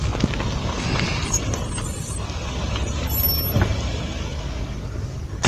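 Car engine and road rumble heard from inside the cabin, slowly fading as the car comes to the gate. A single sharp knock near the end is the loudest sound.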